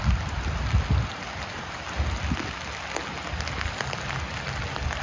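Steady rain hiss with scattered drops tapping close to the microphone, over a low rumble that dies away about a second in.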